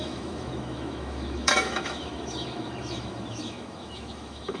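A sharp plastic click about two seconds in and a fainter one near the end, as a screwdriver and trim tool work the push-pin clips out of the plastic radiator support cover. Faint chirping and a low steady hum are heard in the background.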